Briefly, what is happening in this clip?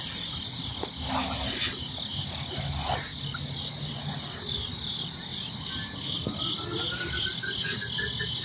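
A steady chorus of night insects chirping in a fast, even pulsing trill, with scattered faint knocks and rustles over it.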